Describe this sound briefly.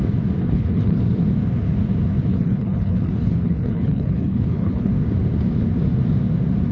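Steady low rumbling noise with no distinct events, picked up by an outdoor wildlife camera's microphone.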